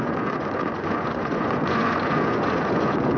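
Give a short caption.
Wind rushing over the microphone, mixed with road noise, while riding an e-bike along a street.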